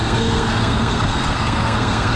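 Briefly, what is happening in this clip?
Motorcycle engine pulling under way.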